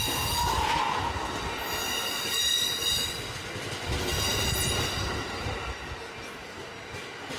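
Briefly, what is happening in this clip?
Capitol Corridor passenger train arriving.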